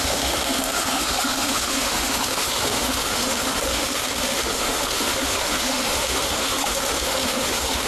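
A small stream running steadily, full with rainy-season water.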